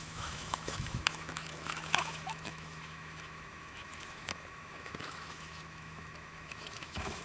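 Guinea pigs moving through lawn grass right beside the microphone: soft rustling with a few sharp clicks and snaps. A faint steady hum runs underneath.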